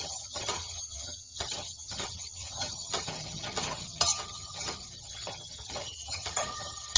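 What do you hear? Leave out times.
A metal spoon stirs and scrapes cooked drumstick-leaf bhaji with grated coconut around a metal pan, over a soft sizzle of the vegetable cooking on low heat.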